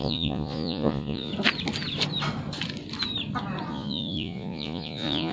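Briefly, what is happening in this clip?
Animal calls: puppies whining and yipping as they play-fight, mixed with a hen clucking.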